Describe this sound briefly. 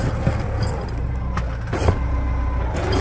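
Diesel tractor engine running steadily under a low rumble, with scattered knocks through it.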